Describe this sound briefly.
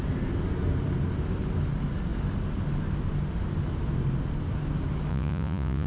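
City street traffic.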